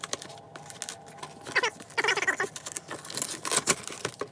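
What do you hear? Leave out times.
Cardboard box being cut open and unpacked, played fast-forwarded: a quick jumble of clicks, scrapes and rustling.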